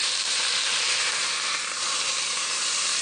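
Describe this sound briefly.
Bacon fat sizzling in a hot Dutch oven as browned grouse pieces are lifted out with a wooden spatula.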